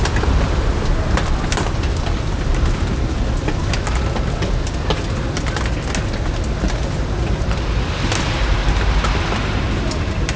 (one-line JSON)
{"title": "Avenue Jean Jaurès, Paris, France - Confinement après la pluie, sur le balcon", "date": "2020-05-01 14:40:00", "description": "Line Audio CM4 ORTF recording\nOn balcony 5th floor after rain", "latitude": "48.88", "longitude": "2.38", "altitude": "62", "timezone": "Europe/Paris"}